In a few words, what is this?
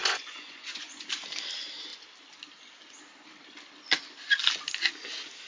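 pouring water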